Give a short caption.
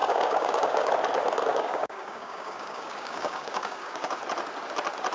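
Metal wheels of a long train of large-scale model passenger coaches rolling past on a model railway track, a dense, rapid clicking over the rail joints.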